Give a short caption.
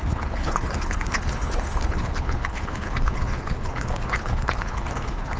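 Dogs lapping and licking a soft, wet meal of sour cream, cottage cheese and kefir from their bowls: irregular small wet clicks and smacks over a steady low rumble.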